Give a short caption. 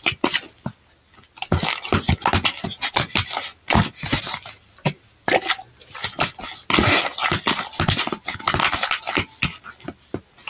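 Slime being kneaded and squeezed by hand in a plastic bowl after activation with borax. It makes a quick, irregular run of sticky clicks and crackles, with short pauses.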